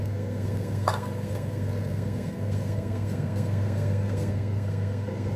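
Kitchen utensil working a kadai of potato and pointed gourd in spiced masala, with one sharp clink against the pan about half a second in, over a steady low hum.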